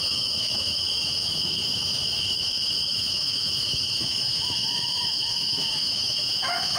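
Rooster crowing in the pre-dawn dark over a steady, high-pitched chorus of night insects. A faint crow comes around the middle and a louder one near the end.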